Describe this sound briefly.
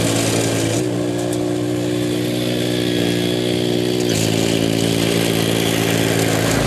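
Small gasoline engine of a walk-behind core aerator running steadily while the machine is pushed across a lawn pulling soil plugs. Its pitch shifts a little a few times.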